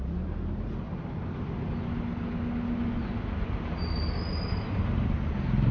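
Heavy diesel truck engines running close by, a steady low rumble that grows louder near the end. A short high-pitched squeak sounds a little after three and a half seconds in.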